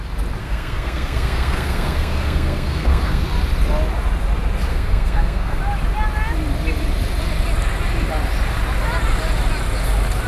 Walking through the market, Traffic Sound
Taitung County, Taiwan